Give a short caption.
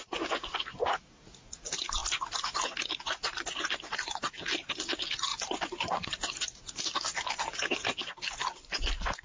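Close-miked eating sounds: spicy ramen noodles being slurped and chewed, with rapid wet, crunchy mouth noises, broken a few times by brief silences between cuts.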